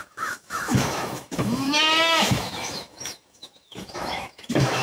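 A goat bleats once, a single call of under a second about two seconds in, shortly after a thump.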